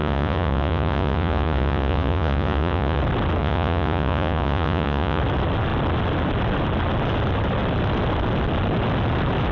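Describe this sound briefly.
Loud, steady rush of air around a Let L-33 Solo glider in flight.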